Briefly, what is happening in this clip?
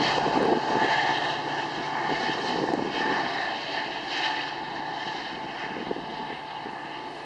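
Metra commuter train pushed by its diesel locomotive at the rear, moving away: a steady engine drone with several held tones that fades as the train recedes.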